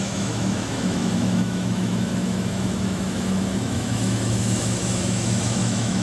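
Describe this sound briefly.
A column of main battle tanks driving past, their engines running loudly and steadily with a deep rumble.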